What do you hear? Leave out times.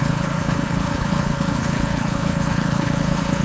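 A small engine running steadily at constant speed, a continuous even drone.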